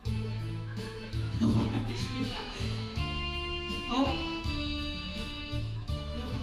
Dawu St., Dawu Township, Taitung County - Tribal evening
Karaoke, Traffic sound, Dog barking, Tribal evening
Taitung County, Taiwan, 2 April 2018